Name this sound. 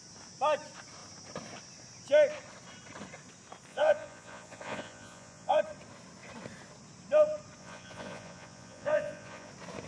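shouting voice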